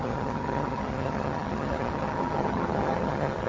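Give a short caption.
A steady mechanical drone: several held tones over a noisy rumble.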